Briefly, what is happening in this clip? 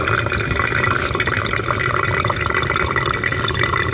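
Brewed coffee trickling from a Hario V60 pour-over dripper into a glass server, a thin stream and drips running into the liquid below.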